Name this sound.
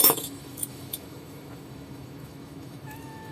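cat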